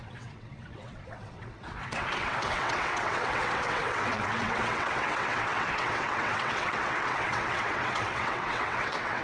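Crowd applause, dense clapping that breaks out about one and a half seconds in, greeting a child just raised from immersion baptism.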